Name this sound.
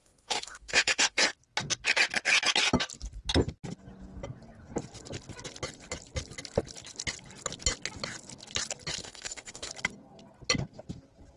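mortar and pestle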